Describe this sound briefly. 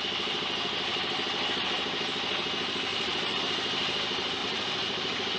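Large vertical band saw running and ripping a long log lengthwise: a steady mechanical drone with a steady high-pitched whine from the blade cutting.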